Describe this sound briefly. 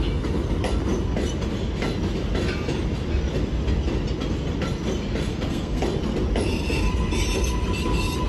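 New York City subway train of R142-series cars running on elevated track, wheels clacking over the rail joints with a steady rumble.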